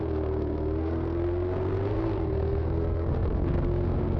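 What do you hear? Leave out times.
110cc pit bike's single-cylinder four-stroke engine running under way, heard loud and close from a helmet-mounted camera.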